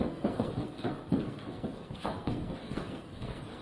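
Footsteps of heeled shoes on a wooden floor as a few people walk: a run of irregular clacking steps, about three a second, a little quieter toward the end.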